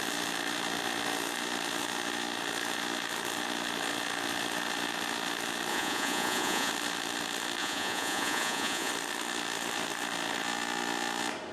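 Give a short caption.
Aluminum MIG welding arc from a Lincoln Power Wave S350 running in AC mode, 4043 wire in straight argon: a loud, steady hiss over an even pitched hum.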